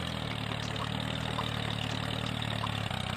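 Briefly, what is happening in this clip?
Small motor running steadily.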